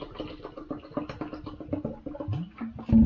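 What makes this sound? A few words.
pouring liquid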